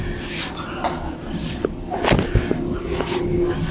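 A steady low hum with a few small clicks and one sharp knock a little past halfway.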